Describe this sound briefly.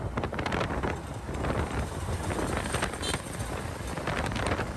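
Wind buffeting the microphone from a moving vehicle, in irregular gusts over steady road and engine noise.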